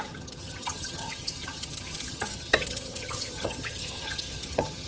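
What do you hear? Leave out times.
Julienned ginger frying in hot oil in a wok with a soft steady sizzle, while a wooden spatula stirs it, scraping and tapping irregularly against the pan.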